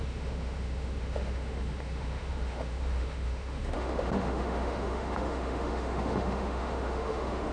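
Shallow, low-running stream trickling steadily over rocks, with a low steady hum underneath and a few light clicks in the second half.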